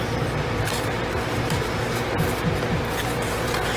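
Cardstock paper card being pulled open and handled: soft papery rustles and a few faint crisp ticks over a steady low hum.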